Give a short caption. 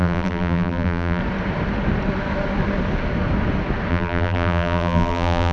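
Steady rush of wind and running noise from riding along a paved trail, with a constant low hum underneath.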